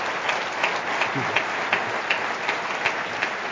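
Audience applauding: a dense spread of hand claps at the close of a speech.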